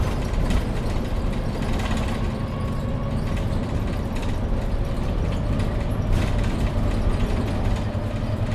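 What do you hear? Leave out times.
Mercedes-Benz Citaro C2 Ü Hybrid bus with a Voith automatic gearbox, heard from the passenger cabin while driving: a low engine and drivetrain rumble with a faint whine that rises slowly in pitch, and scattered rattles and clicks from the cabin fittings.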